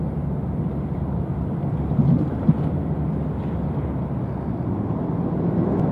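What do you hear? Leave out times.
Steady low engine rumble mixed with a noisy hiss.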